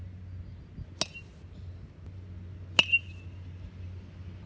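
Metal baseball bat striking pitched balls: two sharp, ringing pings about two seconds apart, the second louder.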